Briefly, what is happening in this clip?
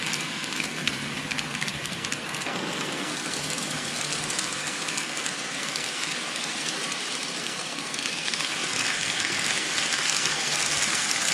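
N-gauge model electric trains running on layout track: a steady fine rattle and whir of small wheels on rail and the motor.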